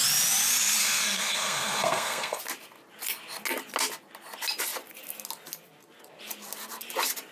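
Table saw cutting a strip of MDF, its noise fading as the cut ends and the blade winds down. After that, a series of small clicks and taps from a tape measure and pencil marking the board.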